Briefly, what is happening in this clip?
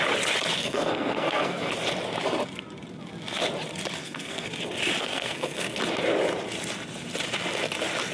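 Wet concrete chunks being crushed and crumbled by hand in muddy water: irregular gritty crunches and crackles with wet squelching.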